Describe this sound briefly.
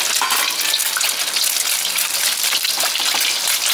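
An egg frying in hot oil in a steel wok over a gas burner.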